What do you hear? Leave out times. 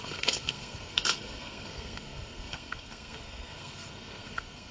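Scattered light clicks and rustles of a small plastic foldable drone being lifted out of its foam-lined case and handled.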